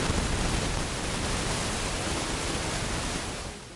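A loud, steady rushing hiss with no tone or rhythm in it, which cuts off shortly before the end.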